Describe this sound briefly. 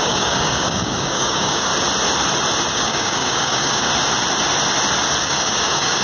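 Waterfall spilling down a rock face and splashing into a shallow pool at its base: a steady, unbroken rushing hiss.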